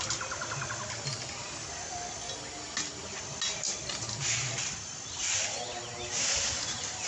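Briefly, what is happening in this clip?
Bamboo being cut and pulled down: a few scattered sharp cracks.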